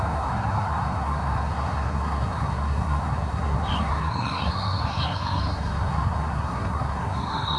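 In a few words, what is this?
bird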